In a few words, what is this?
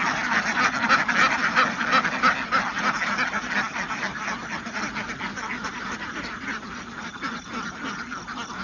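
duck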